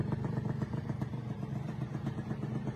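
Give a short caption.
Yamaha TZR125 two-stroke single-cylinder engine running through an aftermarket racing exhaust.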